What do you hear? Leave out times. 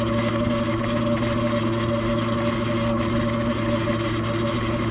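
Siemens dishwasher mid-wash from inside the tub.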